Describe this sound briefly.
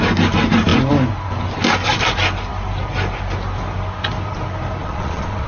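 A kitchen knife sawing and chopping through a whole fish on a plastic cutting board.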